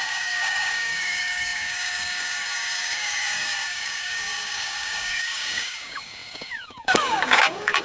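Table saw with a combination blade running and ripping a rough board's edge, a steady high whine with cutting hiss. Near the end the saw is switched off and its pitch falls away quickly, followed by a few sharp clicks.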